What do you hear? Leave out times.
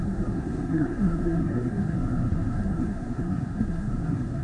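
Car engine and road rumble heard from inside the moving car, steady and low.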